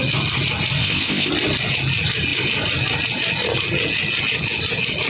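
Ice-shaving machine's motor running steadily, with a fast, even ticking over its hum.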